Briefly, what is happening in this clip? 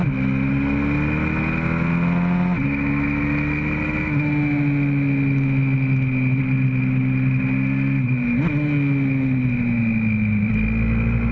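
Single-cylinder four-stroke engine of a YCF 125cc pit bike heard on board under hard riding. It revs up and down through the gears, its pitch climbing and dropping sharply at each shift, and falls away as the bike slows for corners. A steady high whine runs over it throughout.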